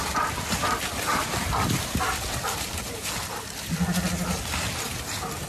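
A flock of Zwartbles sheep trotting over muddy, leaf-strewn ground, giving a run of short irregular hoof sounds, with one short low sheep bleat about three and a half seconds in.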